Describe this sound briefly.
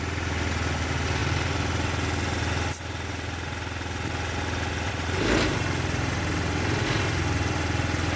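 Fuel-injected engine idling at an abnormally high, loud idle.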